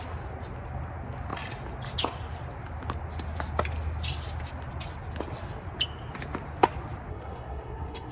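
Tennis rally on a hard court: sharp, separate pops of the racket hitting the ball and the ball bouncing, the loudest about seven seconds in, with footsteps and shoe scuffs, over a steady low hum.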